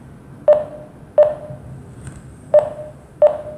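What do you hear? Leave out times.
Acoustic variometer app on a Samsung smartphone beeping through the phone's speaker.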